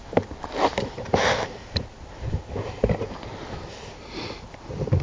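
A person sniffing and breathing close to the microphone in short rushes, the loudest about a second in. Scattered clicks and knocks from handling run between them.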